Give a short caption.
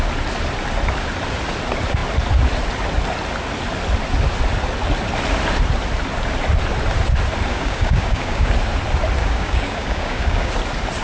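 A stream running steadily, with irregular low rumbling bumps of wind on the microphone.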